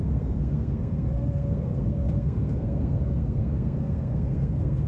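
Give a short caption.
Cabin noise aboard an Embraer E195-E2 jet on approach: a steady low rumble of airflow and its Pratt & Whitney PW1900G geared turbofan engines, with a faint steady hum above it.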